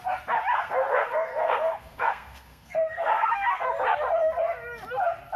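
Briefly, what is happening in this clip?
Several hunting dogs on leashes yelping and whining excitedly in a dense chorus.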